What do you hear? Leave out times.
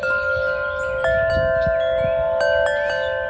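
Wind chimes ringing: many pitched notes struck at random moments, each ringing on and overlapping the next.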